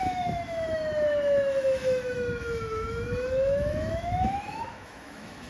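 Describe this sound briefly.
Emergency vehicle siren wailing.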